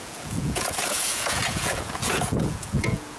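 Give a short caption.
Handling noise of a cardboard product box held close to the microphone.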